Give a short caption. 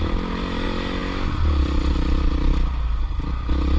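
Dirt bike engine running as it is ridden along a rough trail, the revs rising and falling with the throttle.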